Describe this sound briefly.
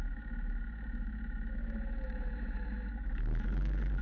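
Yamaha Wolverine ATV engine running under load while it pushes snow with a front plow blade, heard from on board with a heavy low rumble; the engine note rises and falls.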